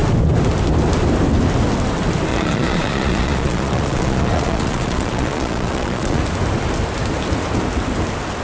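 Steady rain falling, an even hiss, with a low rumble swelling shortly after the start and again near the end.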